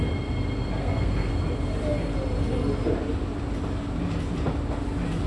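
Singapore MRT train running, heard as a steady low rumble with a faint whine from its traction motors that falls in pitch around the middle. A strong steady tone comes in suddenly just before the end.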